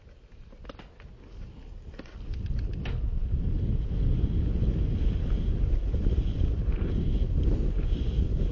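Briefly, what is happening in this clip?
Wind buffeting the action camera's microphone as a mountain bike picks up speed down a dirt-jump line.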